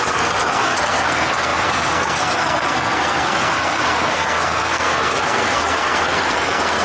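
Heavy rain falling steadily on the tarp and tent overhead, an even hiss with scattered drop ticks. It cuts off suddenly about six and a half seconds in.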